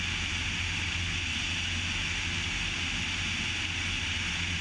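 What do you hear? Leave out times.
Cessna 152's four-cylinder Lycoming engine and two-blade propeller at takeoff power, a steady loud drone with a rushing hiss, heard from under the wing.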